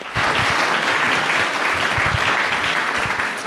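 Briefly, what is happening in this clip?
Audience applauding after a talk.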